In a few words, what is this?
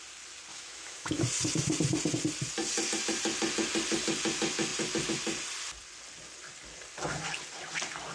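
squeeze bottle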